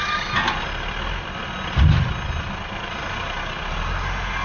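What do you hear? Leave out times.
Heavy diesel engine of a wheel-loader log stacker running and being worked, its pitch rising and falling with throttle. Two sharp heavy thumps stand out.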